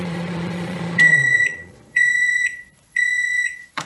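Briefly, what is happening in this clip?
Microwave oven finishing its run.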